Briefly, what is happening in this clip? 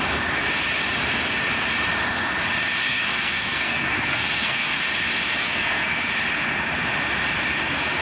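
English Electric Lightning's two Rolls-Royce Avon turbojets running steadily on the ground: a loud, even rush with a constant high-pitched whine.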